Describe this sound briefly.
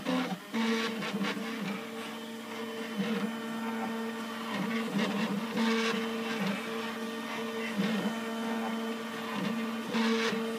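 Home-built Ultimaker 3D printer printing, its stepper motors sounding in steady tones that shift pitch as the head changes moves. Scattered clicks run throughout.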